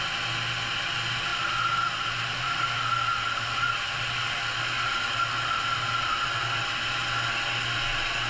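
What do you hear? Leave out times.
Studer S33 CNC cylindrical grinder's wheel grinding the face of a gear under flood coolant: a steady whirring hiss over a low hum that pulses evenly as the gear turns.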